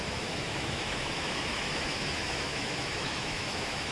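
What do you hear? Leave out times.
Steady rush of flowing stream water.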